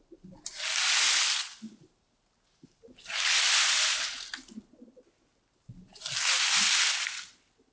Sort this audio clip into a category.
Sound effects > Natural elements and explosions